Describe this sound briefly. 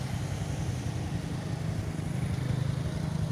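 Road traffic: motorbike and car engines running as vehicles drive past, a steady low hum with road noise.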